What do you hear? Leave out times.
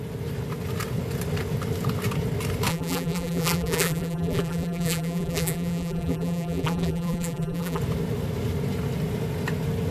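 Red scallops steaming and sizzling in a frying pan over a steady machine-like hum, with scattered light clicks of shells and utensil against the pan.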